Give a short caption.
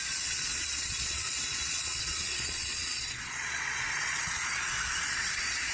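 Electric angle grinder cutting along a cracked mortar joint in a concrete block wall: a loud, gritty whine of the disc in the masonry, dipping briefly a few times as the cut eases off and resumes.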